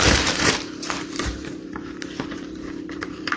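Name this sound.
plastic wrap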